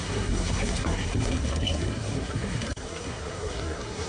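Safari vehicle driving: engine and road noise as a steady low rumble, with a sharp knock about one and a half seconds in. About three seconds in the sound drops suddenly to a quieter, steadier rumble with a faint hum.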